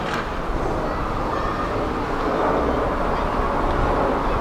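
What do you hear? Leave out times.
A passing vehicle.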